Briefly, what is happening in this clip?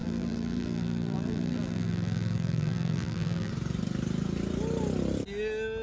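A vehicle engine running close by.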